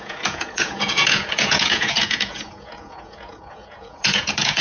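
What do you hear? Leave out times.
Small plastic balls rolling and rattling down a plastic block-built marble run, clicking over the track joints and stair-like steps and swirling round the funnel bowls.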